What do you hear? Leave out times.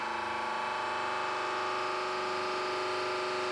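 Pump pressurizing a deep-sea pressure chamber, running steadily with a hum of several tones as the pressure climbs past 160 bar.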